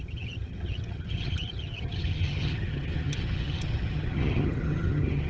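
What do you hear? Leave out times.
Wind rumbling on an action camera's microphone during a fast run down a snow slope.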